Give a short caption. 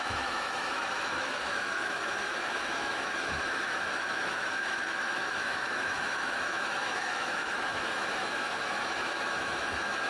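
Heat gun running steadily, a hiss of blown air with a faint whine, warming a freshly laid vinyl decal so it settles onto the door panel.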